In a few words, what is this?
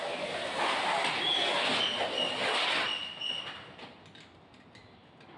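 wallpaper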